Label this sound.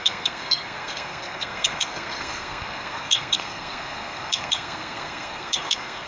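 wheel bearing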